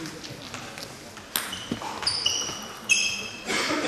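Table tennis ball clicking off bats and the table in a serve and rally, with a few short high squeaks of sports shoes on the hall floor.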